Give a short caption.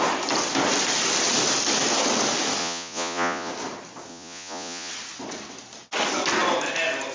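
Coiled plastic ground-loop tubing being handled and dragged across a plywood table: irregular knocks and scrapes.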